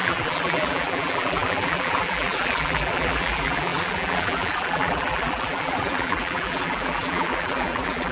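Steady outdoor background noise with faint, scattered bird chirps.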